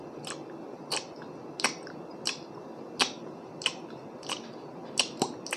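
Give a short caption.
Close-up wet chewing of a mouthful of siomai dumpling dipped in soy sauce.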